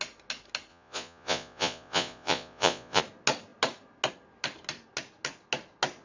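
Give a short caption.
A hammer striking a curved strip of sheet steel over a wooden former held in a bench vise, shaping the curve of a replacement bonnet-brace section.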